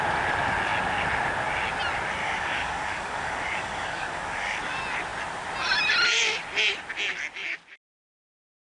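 Steady rumble of a passing train fading into the distance, then ducks quacking in a short run of calls about five and a half seconds in. The sound cuts off to dead silence about two seconds later.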